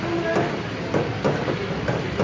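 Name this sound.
spatula on wok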